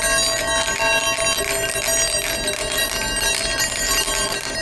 Sound effects > Objects / House appliances
BELLHand-Blue Snowball Microphone, CU Chinese Health Balls, Ringing Nicholas Judy TDC
Chinese health balls ringing.
baoding, Blue-Snowball, meditation, Blue-brand, baoding-balls, chinese-health-balls, balls, exercise, health, chinese